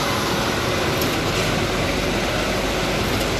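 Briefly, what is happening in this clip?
Diesel engine of a truck-mounted concrete pump running steadily while pumping concrete.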